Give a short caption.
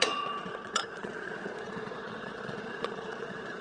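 Metal spoon clinking and scraping against a stainless steel saucepan as chopped celery, leek and garlic are added to hot olive oil, over a steady hiss.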